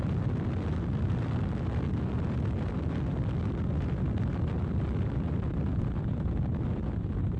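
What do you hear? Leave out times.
Wind buffeting the microphone at an open window of a moving car, a steady heavy low rumble with no break, with the car's driving noise underneath.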